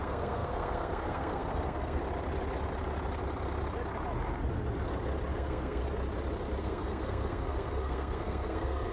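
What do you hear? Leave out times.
Volvo dump truck's diesel engine running steadily under load as it drives the hydraulic hoist that raises the tipper bed to dump its load of earth.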